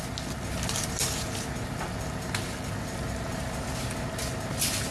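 Steady low rumble of lit gas stove burners, with scattered small pops and clicks from tomato sauce simmering in the pot.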